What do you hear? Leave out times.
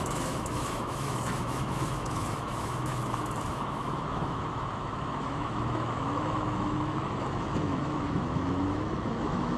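A truck crawling along a rocky dirt trail: its engine runs at low speed, rising and falling a little, while the tyres crunch over gravel and stones.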